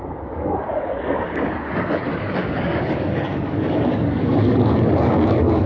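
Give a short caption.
Blue Angels F/A-18 Super Hornet jet roar passing overhead.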